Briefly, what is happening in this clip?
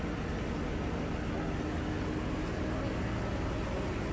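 Ikarus 280 articulated bus's diesel engine running under way.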